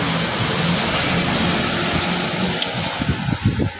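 Steady vehicle noise heard inside a van's cabin: an even, continuous hiss.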